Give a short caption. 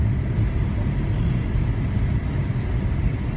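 Car engine and tyre noise heard from inside the cabin while driving in city traffic: a steady low rumble.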